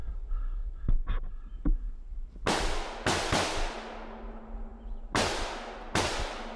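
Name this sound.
rifle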